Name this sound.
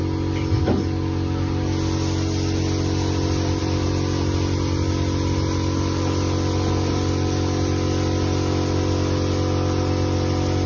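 power tool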